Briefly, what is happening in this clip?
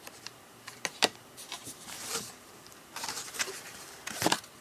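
Bubble wrap and paper packing rustling and crinkling as items are handled inside a cardboard shipping box, with scattered sharp clicks and taps.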